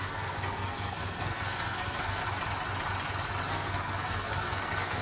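Farm tractor engine running steadily at idle, with an even, regular low throb.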